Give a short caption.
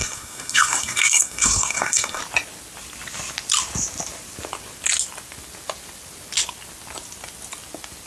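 Close-miked chewing, biting and lip-smacking of a person eating roast chicken wings, with irregular sharp wet smacks and clicks.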